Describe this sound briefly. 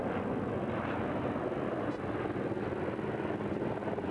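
Steady loud rushing noise on deck of a ship under way.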